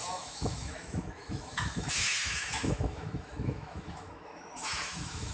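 Pneumatic door-hinge assembly machine cycling: its air cylinders stroke with repeated knocks and clacks. Two bursts of air exhaust hiss come about one and a half seconds in and again about four and a half seconds in.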